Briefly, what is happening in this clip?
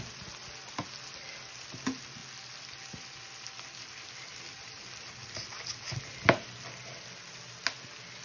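Corn kernels sizzling steadily in a hot skillet, with scattered short clicks and knocks throughout.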